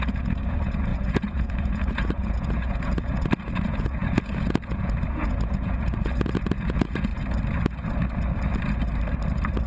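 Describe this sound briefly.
Mountain bike coasting fast down a gravel forest road: a steady, loud rumble of wind and tyre noise, broken by many small knocks as the bike jolts over stones and bumps.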